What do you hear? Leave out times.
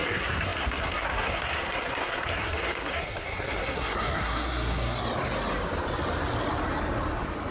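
Wind buffeting the microphone of a moving bicycle, with tyre and road noise.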